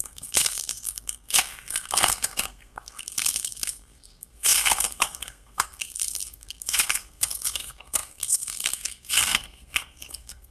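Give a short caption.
Red modelling clay with a dried, cracked crust being squeezed and torn apart by hand, giving irregular bursts of crisp crunching and crackling.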